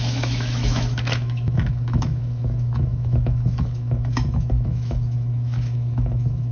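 Wooden chopsticks pushing instant ramen noodle blocks around a pan of broth: scattered light taps and wet squishes, with a brief packet rustle in the first second, over a steady low hum.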